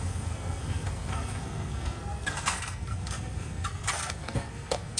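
Dishes and utensils clinking and knocking several times over a steady low rumble, with the clinks bunched in the second half.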